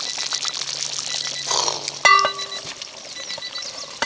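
Stew bubbling and simmering in a cast-iron Dutch oven on campfire coals, with fine popping throughout. About two seconds in there is one loud metallic clink that rings briefly.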